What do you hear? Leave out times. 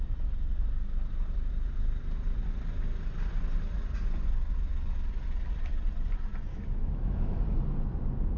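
Steady road noise inside a moving car: a continuous low rumble of engine and tyres.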